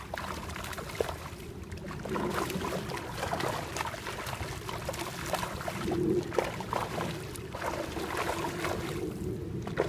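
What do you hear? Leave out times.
Trout splashing at the water's surface as they feed on floating trout chow pellets: a continuous run of small, irregular splashes.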